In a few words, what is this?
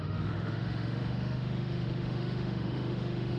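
motorcycle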